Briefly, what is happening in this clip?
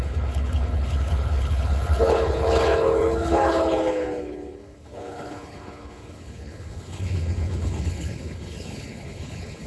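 Freight train passing.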